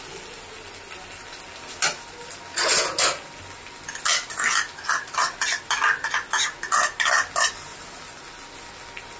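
Utensils clinking and scraping against a kadhai as mashed boiled potato is scraped off a plate into it: a quick run of short clinks, then a few more near the end.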